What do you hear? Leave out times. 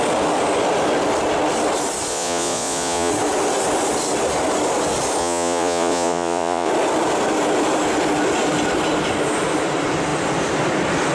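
Electric-hauled freight train rolling steadily past on curved station track, a long rake of flat wagons loaded with military vehicles, with continuous wheel-on-rail noise.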